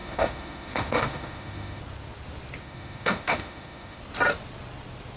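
Clear plastic enclosure lid clicking as it is unclipped and lifted off the tub, with a few sharp clicks and taps: a cluster about half a second in, the loudest near a second and a half, then three more around three and a half to four and a half seconds in.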